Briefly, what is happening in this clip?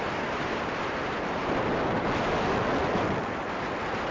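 Loud, steady wind rushing over the microphone of a snowkiter moving at speed on skis across lake ice.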